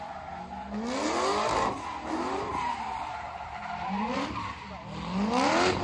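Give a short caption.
Corvette V8 revving up over and over.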